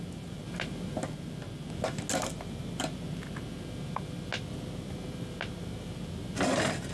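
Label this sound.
clicks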